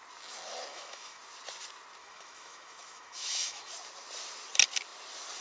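Handling noise of a hard plastic fishing-rod tube, with rustling of dry grass and clothing and a sharp click, then a softer a half, about four and a half seconds in.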